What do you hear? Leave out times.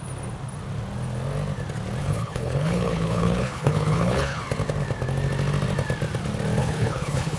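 Trials motorcycle engine running at low revs, with throttle blips that rise and fall in pitch as the bike picks its way over rocks.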